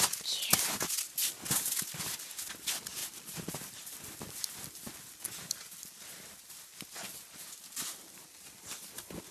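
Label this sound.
footsteps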